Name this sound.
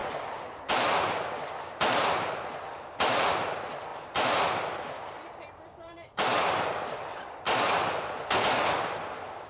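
gunshot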